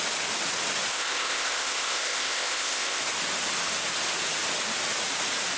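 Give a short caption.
Thermal spring water running over rock, first as a steady hiss.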